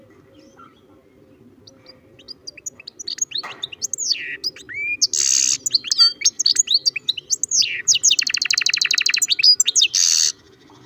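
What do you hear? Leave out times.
Goldfinch × canary hybrid (goldfinch mule) singing: two long phrases of fast twittering notes and trills.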